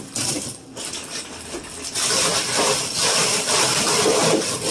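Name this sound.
plastic bag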